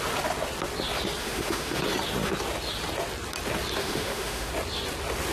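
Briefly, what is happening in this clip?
Kangaroo joeys chewing grass stalks, a soft irregular crunching and clicking, mixed with rustling of their fabric pouches and hay.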